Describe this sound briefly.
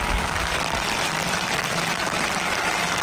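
Steady rain hissing, with a few faint short calls over it.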